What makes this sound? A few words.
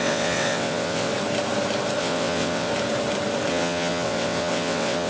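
lathe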